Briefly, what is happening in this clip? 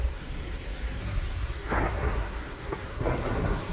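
Thunder rumbling over steady rain.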